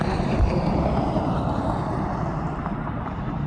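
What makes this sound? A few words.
road traffic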